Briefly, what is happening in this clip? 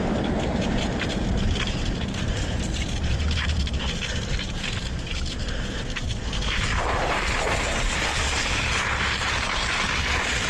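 Wind buffeting the microphone outdoors in winter.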